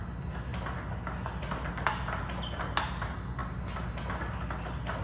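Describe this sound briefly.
Table tennis balls clicking off the paddle and pinging off the table as a player returns balls fed by a table tennis robot.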